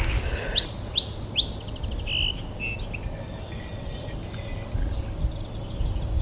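Wild birds chirping, with a few quick rising notes and a short rapid series of notes about a second in, over a low steady background noise.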